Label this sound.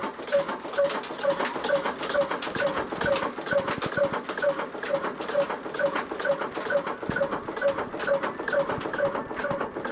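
stationary diesel engine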